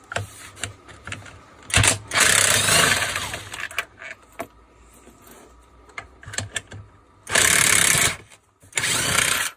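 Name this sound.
impact driver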